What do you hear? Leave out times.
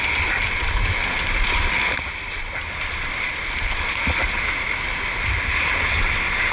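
Whitewater rushing and splashing around an inflatable kayak running a rapid, over a low, uneven rumble of wind on the microphone.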